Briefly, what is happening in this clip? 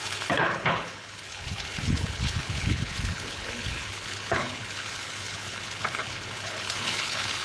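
Sliced onions sizzling in coconut oil in a kadai as chunks of raw jackfruit are dropped in, with a few sharp knocks as pieces land in the pan.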